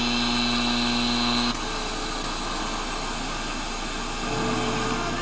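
1974 Zenith Circle-of-Sound clock radio tuned between AM stations: static hiss with a low steady buzz. The buzz cuts off sharply about two seconds in and comes back near the end.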